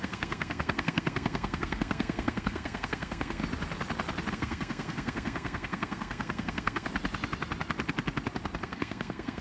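Helicopter rotor chopping in a fast, even beat, dying away near the end.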